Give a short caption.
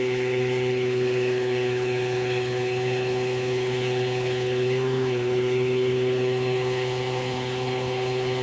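Electric motor and propeller of a foam delta-wing RC plane running at steady high throttle, a constant whine, while it hangs nose-up on its propeller in a hover.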